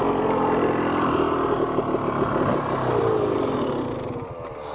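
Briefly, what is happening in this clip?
Yamaha YZ250 two-stroke single-cylinder dirt bike engine under way, revving rapidly up and down with the throttle for most of the time.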